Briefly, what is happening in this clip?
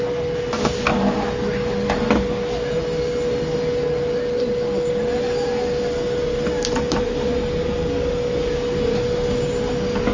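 A steady, even hum at one pitch, with a few sharp clicks and knocks as hands handle an opened LED TV's plastic back cover and metal chassis.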